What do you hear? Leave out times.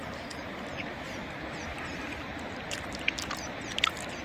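Steady rushing of a river, with a few short wet clicks of chewing close to the microphone scattered through it.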